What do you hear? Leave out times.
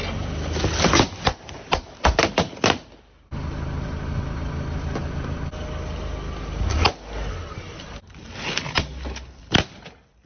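Sharp cracks and pops from objects and balloons being crushed.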